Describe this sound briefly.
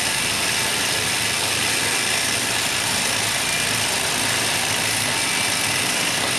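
Handheld electric core drill turning a diamond core bit, grinding steadily into a wall with a high motor whine.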